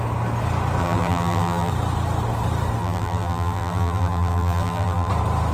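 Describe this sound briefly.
Snowmobile engine running steadily under way.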